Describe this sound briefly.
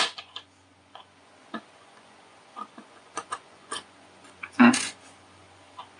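Scattered small clicks and taps of metal tweezers and a soldering iron tip against a tiny surface-mount chip and circuit board, about a dozen at irregular spacing.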